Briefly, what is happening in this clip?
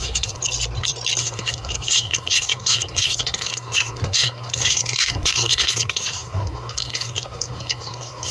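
Fingers scratching and picking at a burnt subwoofer voice coil, working loose its old magnet-wire winding.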